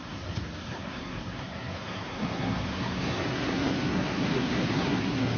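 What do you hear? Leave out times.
Rough sea surf breaking on a shingle beach, with wind rushing over the microphone.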